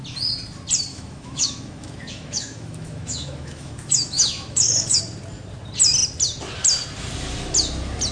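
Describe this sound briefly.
A group of white-eyes kept together in one cage chirping almost without pause: many short, high chirps from several birds, often overlapping.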